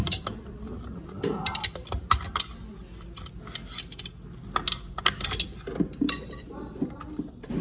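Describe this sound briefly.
Hard plastic clicks and rattles as the terminal cover with relay and thermal protector is worked loose and pulled off a refrigerator compressor's terminals, with irregular sharp clicks throughout.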